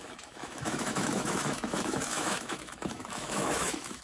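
Crumpled white paper stuffing crinkling and rustling as it is pulled out of a handbag, loudest near the end.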